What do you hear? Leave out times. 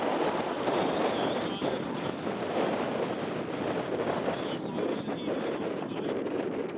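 107mm rocket launching from an improvised ground launcher.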